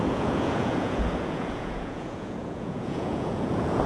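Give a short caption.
Sea waves breaking and washing onto the shore, rising and falling in slow surges.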